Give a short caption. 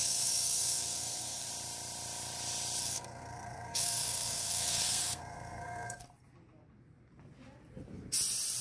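Airbrush spraying paint in hissing bursts.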